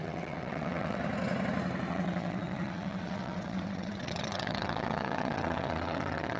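A motor vehicle engine idling close by, a steady low hum that holds one pitch throughout.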